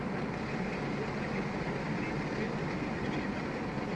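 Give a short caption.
Steady road and engine noise inside a car's cabin while driving at highway speed.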